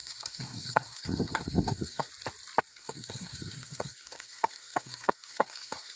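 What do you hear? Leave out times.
Whole fish deep-frying in hot oil in a wok: a steady sizzle with frequent sharp pops and crackles, and some low rumbling in places.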